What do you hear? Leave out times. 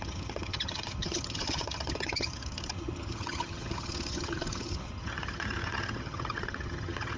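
Pegwood and a small steel tool scraping and rubbing rust off small watch movement parts on tissue paper.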